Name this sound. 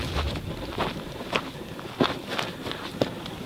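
footsteps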